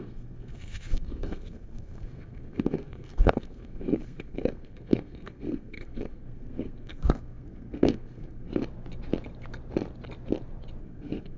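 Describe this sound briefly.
Black slate being bitten and chewed right at a clip-on microphone: crisp crunching and grinding.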